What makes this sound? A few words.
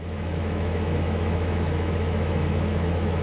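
hum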